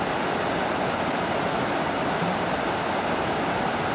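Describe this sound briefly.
Steady rushing of fast-flowing river water: an even, unbroken wash of sound.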